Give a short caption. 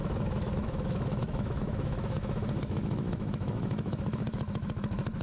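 Mini bike engines running and revving as a group rides together.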